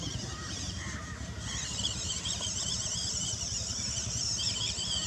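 Electric motor and gearbox of a 1/16-scale WPL Toyota Hilux RC truck whining as it drives over grass, the high pitch wavering with the throttle and growing louder about one and a half seconds in.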